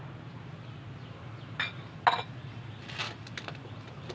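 A few sharp metallic clinks of cooking utensils being handled during roti-making, the two loudest close together about two seconds in and fainter ones after. A steady low hum runs underneath.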